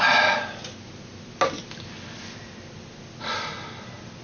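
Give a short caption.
A person sipping a drink through a straw from a paper cup.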